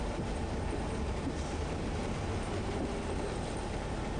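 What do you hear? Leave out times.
Interior running sound of a Hino Blue Ribbon HT route bus (KC-HT2MMCA) with its 9.9-litre M10U inline-six diesel, driving steadily at low speed, with a steady high tone over the engine noise.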